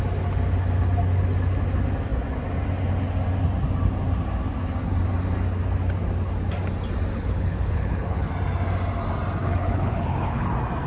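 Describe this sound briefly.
A car engine idling: a steady low hum that does not change.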